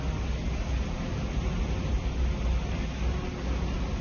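Hurricane-force wind and driving rain as a loud, steady rush, with gusts buffeting the microphone in a heavy, uneven low rumble.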